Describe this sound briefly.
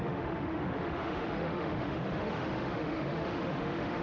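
Sukhoi PAK-FA T-50 twin-engine jet fighter passing overhead in a steady, loud wash of jet noise.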